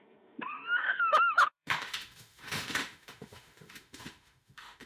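A short, loud, wavering high-pitched cry, followed by a run of knocks and scuffling noises.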